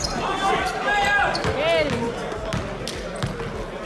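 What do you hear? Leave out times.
A basketball bouncing on a hardwood gym court, with sneakers squeaking and players' distant shouts, echoing in a large hall.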